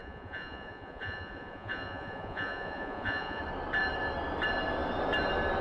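Brightline passenger train passing at speed: the rumble of wheels on rail grows louder as the Siemens Charger locomotive and then the coaches go by. Over it a bell rings steadily, about once every 0.7 seconds.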